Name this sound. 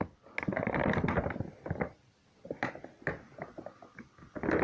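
plastic bag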